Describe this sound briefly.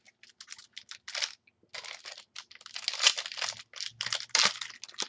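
A cardboard trading-card box cut open with scissors and its wrapping torn and crinkled, with clicks and scrapes as the cards are handled. The noise comes in irregular crackly bursts.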